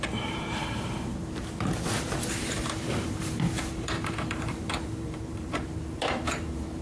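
Light metallic clicks and taps of a small wrench working a bolt at a motorcycle battery terminal, irregular, with a few sharper clinks about one and a half seconds in and near the end.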